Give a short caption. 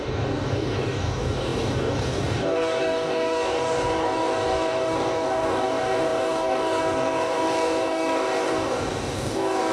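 Air horn of a Union Pacific GE C45ACCTE diesel locomotive sounding repeated long blasts.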